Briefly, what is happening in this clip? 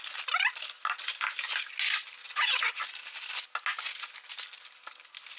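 Plastic wrapping crinkling and tearing as cast steel camshafts are unwrapped, with many light clicks and knocks as the camshafts are handled and laid on the bench.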